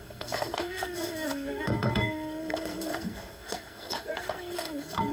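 A few sharp knocks and taps of kitchen work on a counter, the loudest about two seconds in and more near four seconds, with a faint voice in the background.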